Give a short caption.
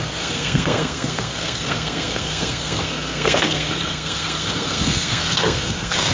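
Safari vehicle running along a forest track: a low, steady engine hum under wind noise on the microphone, with a few knocks and rattles.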